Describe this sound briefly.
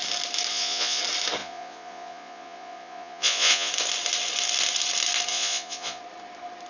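Electric arc welding.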